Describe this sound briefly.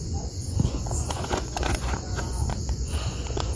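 Crickets chirping steadily in a high, pulsing trill, with a few faint rustles and clicks of handling.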